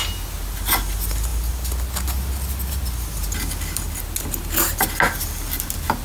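Hands handling workpieces on a wooden workbench: light rubbing and small taps, with one sharp knock about five seconds in, over a steady low hum.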